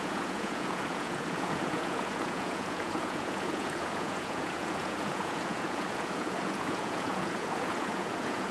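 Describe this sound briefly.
Creek flowing: a steady, even rush of running water with no breaks.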